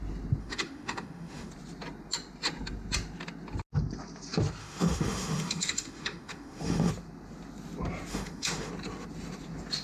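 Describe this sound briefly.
Hands and tools working a ribbed auxiliary belt onto the pulleys of an engine's accessory drive: scattered sharp clicks and knocks from parts and tools, with a few bursts of rubbing.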